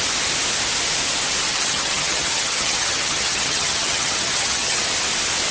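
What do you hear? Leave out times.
Steady, unchanging white noise, an even hiss with no pauses or changes, played as a sleep aid for a newborn.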